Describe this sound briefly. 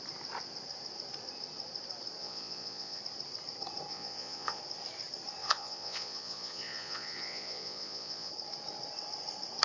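Steady, high-pitched insect chorus, buzzing on without a break.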